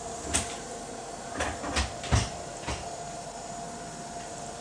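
A few irregular sharp clicks and knocks, about six in the first three seconds, some with a dull thump, over a steady faint hum.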